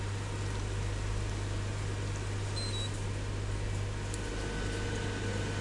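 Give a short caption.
Interchamp Smart Cooker induction ramen machine running with a steady electrical hum while instant noodles cook in a cardboard pot on its induction plate.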